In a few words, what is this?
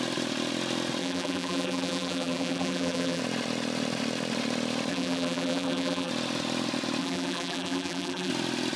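go-kart engine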